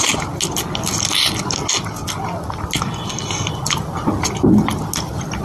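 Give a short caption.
Close-up eating sounds: a man chewing and biting on a piece of curried fish with bones, with sharp crunches and wet mouth clicks scattered throughout.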